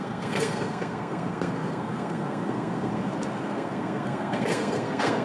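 City street noise: a steady background of traffic and urban hum, with a few sharp knocks, about a half and one and a half seconds in and two louder ones near the end.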